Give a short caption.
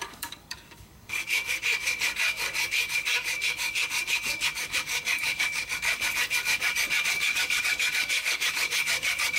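Hand hacksaw cutting through steel angle iron.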